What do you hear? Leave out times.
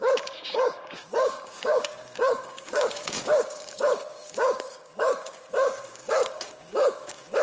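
Rustling of dry fallen leaves.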